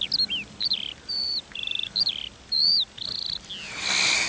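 A small songbird singing: a steady run of short, high, varied chirps and whistles, some given as quick trills. A brief scratchy hiss comes near the end.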